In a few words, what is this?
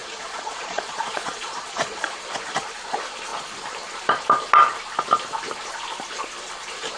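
knocking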